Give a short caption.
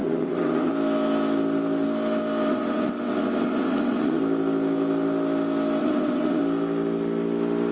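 Zontes G1 125 motorcycle's single-cylinder four-stroke engine running under way from a rider's-eye position, its note climbing slowly as it pulls through the gears.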